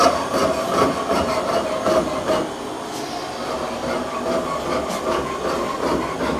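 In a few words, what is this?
metal filing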